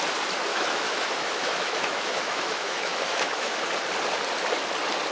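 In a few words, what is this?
river rapid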